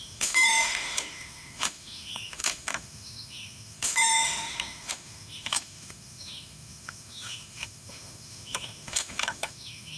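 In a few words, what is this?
steel target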